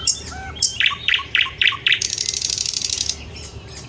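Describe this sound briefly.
Bird calls.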